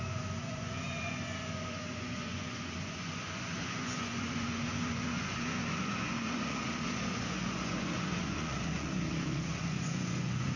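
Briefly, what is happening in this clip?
Steady road traffic: motor vehicle engines running and passing, swelling and fading in waves.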